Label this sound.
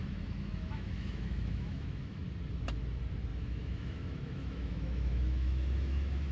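traffic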